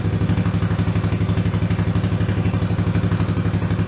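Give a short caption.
OMC Mustang 310 skid steer's replacement engine running steadily, with an even, fast firing pulse, below its full RPM because the throttle lever is not yet adjusted.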